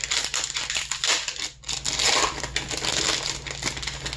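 Topps Chrome trading-card pack wrapper crinkling as it is torn open and handled, a run of rustling bursts that are loudest about one, two and three seconds in.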